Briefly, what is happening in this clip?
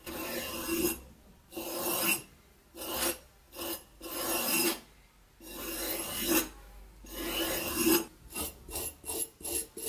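Hand wire brush scrubbing flaky rust off a rusted steel knife blade.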